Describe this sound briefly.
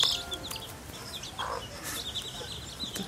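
Chicks peeping in quick runs of short high chirps.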